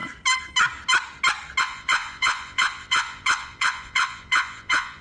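Wooden box turkey call run in a simple series of hen yelps: about fifteen even, raspy notes at roughly three a second, each opening with a sharp click, stopping shortly before the end.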